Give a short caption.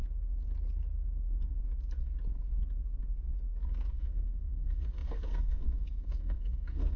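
Vehicle crawling over a rough, rocky dirt track: a steady low rumble of engine and road, with scattered knocks and rattles as it jolts over rocks.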